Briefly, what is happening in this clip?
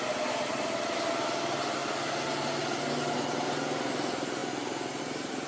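A steady engine hum with a constant hiss, unchanging throughout.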